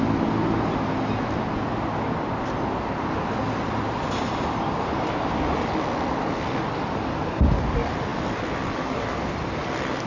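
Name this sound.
fireworks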